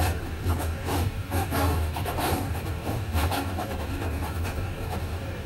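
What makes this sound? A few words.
pen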